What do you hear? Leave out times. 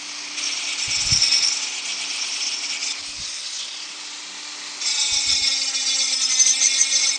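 Flex-shaft rotary tool with a small sanding drum sanding an olive wood spoon.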